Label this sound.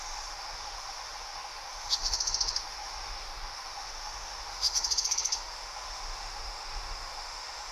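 meadowlark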